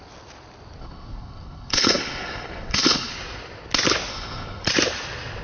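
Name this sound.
suppressed pistol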